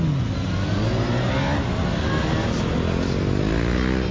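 Motorcycles riding past in a slow procession, engines revving over a steady traffic rumble. One passes close with its pitch falling away just after the start, and engines rev up again near the end.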